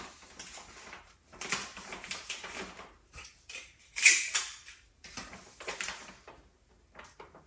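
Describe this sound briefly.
Gift-wrapping paper rustling and crinkling as it is handled and folded, in long stretches broken by short pauses.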